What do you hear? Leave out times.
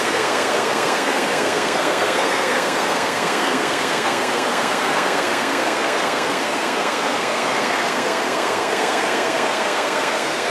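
Steady, even rush of splashing water from a field of racing swimmers kicking and stroking freestyle in an indoor pool.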